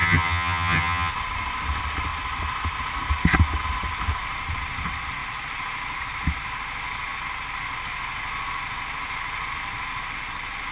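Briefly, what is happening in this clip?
Go-kart engine running at a steady pitch, with wind noise on the microphone.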